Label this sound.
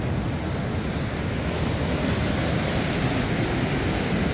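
wind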